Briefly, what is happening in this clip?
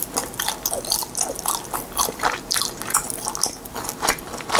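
A person chewing soft, chewy mozzarella-filled rice cakes (cheese tteok): a steady run of short, irregular mouth clicks and smacks.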